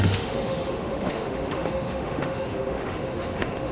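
A cricket chirping steadily, a short high chirp about every 0.6 seconds, over faint night ambience with a low steady hum and a few faint clicks.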